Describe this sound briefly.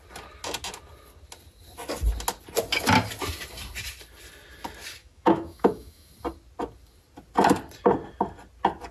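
Screwdriver worked against the screws of a brass terminal strip, a little too big for them: a run of irregular short metal clicks, scrapes and knocks.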